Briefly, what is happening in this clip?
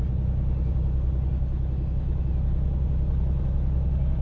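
Semi truck's diesel engine running steadily while driving at highway speed, heard inside the cab as a constant low drone with tyre and road noise.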